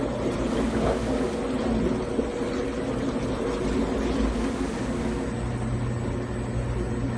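Motors of a 500-litre homogenizer mixing tank running, a steady mechanical hum and whir with a thin high whine; a deeper hum comes in about two-thirds of the way through.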